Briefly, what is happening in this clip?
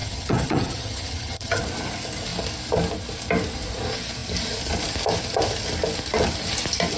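Chopped red onions sizzling in hot olive oil in a nonstick pan as a wooden spatula stirs them, with scattered sharp taps and scrapes of the spatula against the pan.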